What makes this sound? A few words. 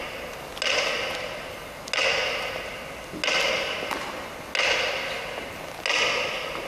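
metronome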